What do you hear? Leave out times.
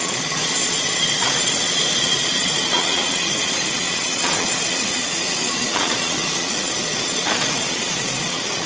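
Instant noodle production line machinery running.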